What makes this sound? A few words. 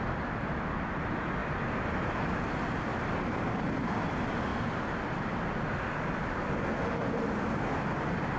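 jet engine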